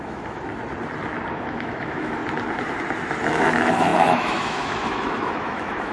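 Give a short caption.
Congested street traffic heard from inside a slow-moving vehicle: a steady rumble of engines and road noise.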